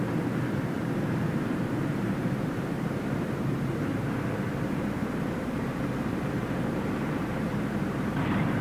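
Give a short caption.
City street ambience: traffic running with the hubbub of people's voices.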